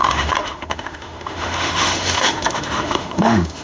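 Crinkling and rustling of a Lindor chocolate pack and a foil-wrapped Lindor truffle being handled and pulled out, with a few sharp crackles of the packaging.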